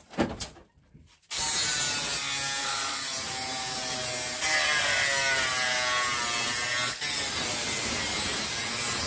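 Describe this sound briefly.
Angle grinder cutting through the sheet-steel front panel of a ZAZ Tavria, its pitch wavering under load, in two long runs with a string of short bursts between them.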